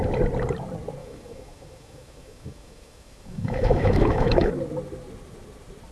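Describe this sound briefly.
A scuba diver's breathing underwater.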